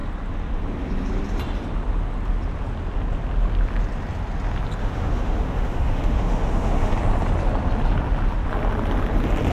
Berlin: Vermessungspunkt Friedel- / Pflügerstraße - Klangvermessung Kreuzkölln ::: 29.05.2012 ::: 13:18